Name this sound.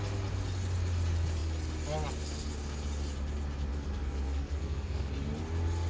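car engine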